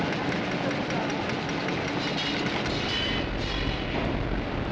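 Concrete brick-making machinery running with a loud, continuous mechanical clatter and a steady hum; a deeper rumble comes in about three seconds in.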